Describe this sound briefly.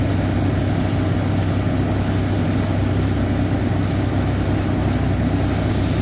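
A boat engine running steadily, a constant low drone with a strong hum and no change in speed.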